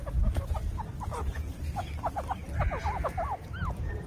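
Grey francolin giving soft clucking calls: a quick, irregular series of short notes, thickest past the middle.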